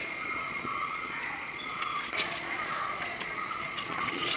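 Steady high-pitched drone of insects in the background, with a single sharp knock about halfway through.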